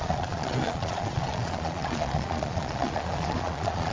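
Hooves of the horses drawing the Gold State Coach clip-clopping on the road, over a steady background din.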